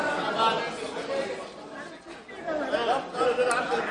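Indistinct chatter of many members of parliament talking at once across the chamber, with no single voice standing out.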